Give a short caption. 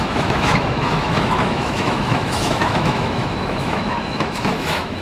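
Puffing Billy narrow-gauge steam train rolling past, its wheels clattering on the rails with a little wheel squeal.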